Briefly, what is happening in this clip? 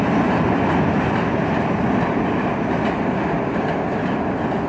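R160 subway train on an elevated steel structure pulling away.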